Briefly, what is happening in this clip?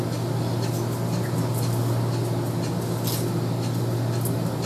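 A steady low electrical hum, with a few faint, soft scratches as a small edge brush smooths the baby hairs along the hairline.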